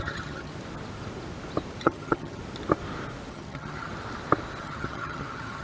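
A small smallmouth bass splashing back into the shallow creek as it is released, followed by about five sharp clicks spread over the next few seconds, against a faint steady hiss of moving water.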